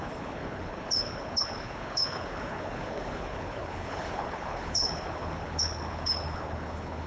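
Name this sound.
towhee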